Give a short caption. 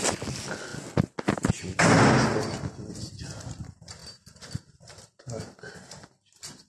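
Irregular knocks, clicks and rustling from a plastic carrier bag being carried and set down on a tiled floor by a door.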